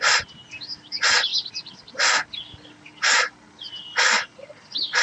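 A woman's short, sharp exhales through the mouth, about one a second, six in all, each one marking a quick hip lift off the floor in a jackhammer ab exercise.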